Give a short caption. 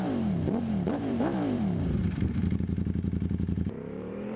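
Ducati Panigale V4's V4 engine being revved hard in quick throttle blips, with sharp pops between the revs.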